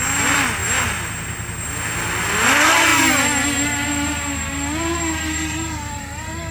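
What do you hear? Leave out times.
Small racing quadcopter's electric motors whining.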